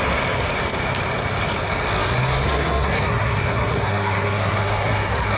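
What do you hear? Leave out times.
Heavy tracked armoured vehicles running, a steady low rumble of engines and tracks with a noisy haze over it.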